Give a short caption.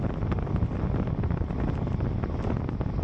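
Wind buffeting the microphone of a camera carried on a moving bicycle: a loud, steady rumble with crackling.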